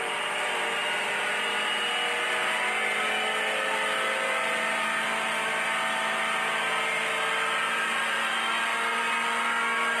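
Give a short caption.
HM chilli grinder (masala pulveriser) running with a steady, dense whine.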